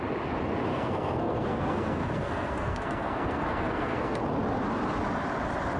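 Beechcraft King Air's twin turboprop engines running steadily as it comes in to land, mixed with wind on the microphone.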